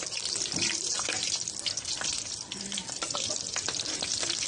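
Cheese sticks wrapped in spring-roll wrappers deep-frying in hot oil in a wok: a steady sizzling hiss crowded with small crackles and pops.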